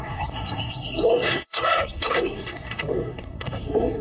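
A dog's squeaky toy squeaking twice, about two seconds in, each squeak bending up and back down in pitch. Birds chirp faintly in the background.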